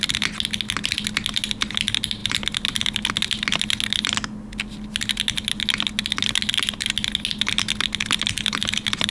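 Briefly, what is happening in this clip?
Continuous fast typing on a Palmetto mechanical keyboard with lubed and filmed Gateron CJ linear switches, an aluminium plate and GMK Space Cadet keycaps. The keystrokes come in a dense stream.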